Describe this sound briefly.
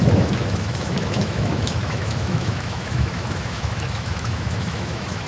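Steady rain with low rolling thunder.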